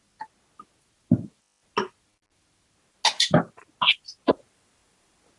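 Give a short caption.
Scattered short knocks, clicks and rustles, about a dozen, spread irregularly with silence between them.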